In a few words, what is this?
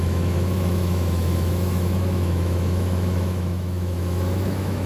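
excavator engine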